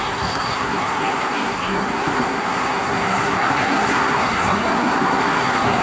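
Steady outdoor background noise, a little louder towards the end, with a few faint, short high chirps.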